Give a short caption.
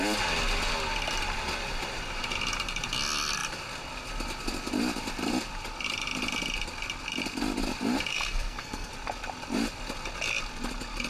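Two-stroke dirt bike engine running at constantly changing revs as the rider rolls on and off the throttle, with frequent knocks and clatter from the bike over the rough, rocky trail.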